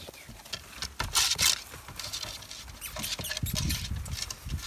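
Puppies scrabbling and moving about in straw bedding: a rustling hiss with many small clicks and pattering steps, and a few dull low thumps about four seconds in.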